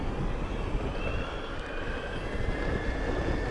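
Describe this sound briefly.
Electric skateboard rolling fast downhill: wind buffeting the microphone and wheel noise on asphalt.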